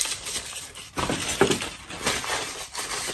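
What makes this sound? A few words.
crinkling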